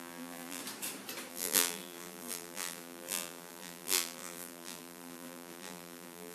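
Metal dissecting needle tapping on a glass microscope slide: a few light, irregular clicks, the loudest about two seconds in, stopping after about four and a half seconds, over faint hiss.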